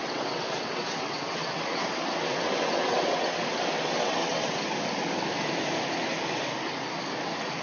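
Steady outdoor rushing noise, swelling slightly midway, with a faint steady high insect drone over it.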